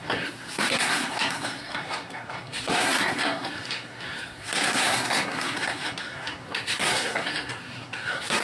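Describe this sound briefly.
Boxing gloves punching a heavy bag.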